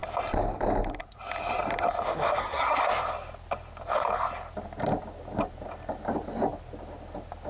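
SUV rear liftgate swung shut with two heavy thumps under half a second in, followed by scraping and clicks as it is handled. Its bent latch does not catch, so it will not stay latched.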